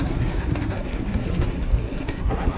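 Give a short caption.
Wind buffeting an action camera's microphone on a moving e-mountain bike over a rough trail, with frequent knocks and rattles.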